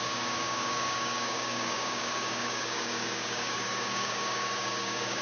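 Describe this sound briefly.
Steady machine hum and hiss, with a faint high whine and a few faint ticks.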